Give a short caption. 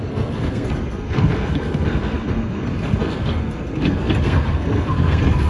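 R68 subway car running on elevated track: a steady rumble of wheels on rails, with a few sharp clicks over the rail joints.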